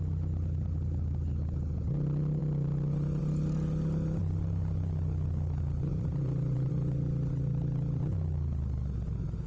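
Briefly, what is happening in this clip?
Yamaha MT-07's 689 cc parallel-twin engine running under way, its pitch climbing as it accelerates and dropping sharply at each gear change.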